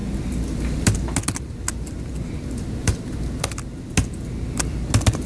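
Keystrokes on a computer keyboard: about a dozen separate, irregularly spaced clicks as code is typed slowly, a few in quick runs, over a low steady background hum.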